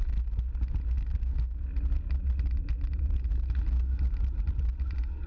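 Mountain bike rolling over a bumpy dirt path: a heavy low rumble of wind and road noise on the camera's microphone, with frequent small rattles and clicks from the bike.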